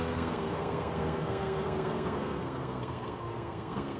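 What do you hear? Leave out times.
Yamaha DT200R single-cylinder two-stroke engine running at steady revs under way.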